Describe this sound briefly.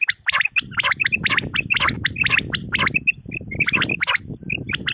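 Common quail calling: fast clusters of short, sharp notes repeated over and over.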